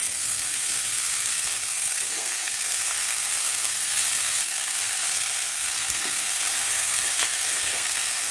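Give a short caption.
Chopped onions and green chillies frying in oil in a steel kadhai.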